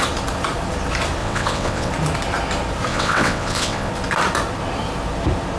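Irregular light clicks, taps and rustles of small parts being handled, with a sharper click about four seconds in and a duller knock near the end.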